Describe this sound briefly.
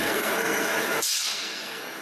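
2010 Yaskawa Motoman welding robot running: a steady machine hum with several held whining tones as the arm moves.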